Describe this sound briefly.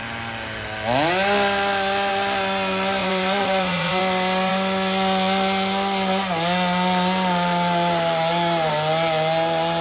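Stihl two-stroke chainsaw running at full throttle while cutting a wooden piling top, its pitch sagging slightly under the load.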